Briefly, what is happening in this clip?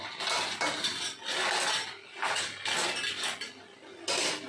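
A spatula scraping and knocking against a wok while small crabs are stir-fried, in many irregular strokes, some louder than others.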